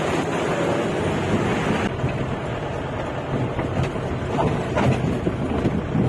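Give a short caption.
Off-road jeep driving over a rough trail.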